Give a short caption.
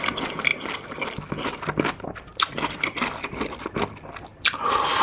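Close-miked eating of soupy instant ramyeon.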